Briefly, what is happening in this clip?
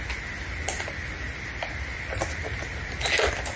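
Irregular small metallic clicks and rattles of a chainsaw chain being handled and seated onto the guide bar and drive sprocket.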